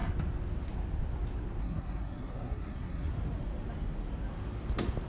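Steady low rumble of city street background noise, with traffic in it.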